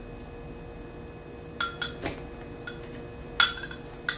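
Metal spoon clinking against a glass bowl while scooping taco meat: about half a dozen short, sharp clinks from about two seconds in, the loudest a little before the end.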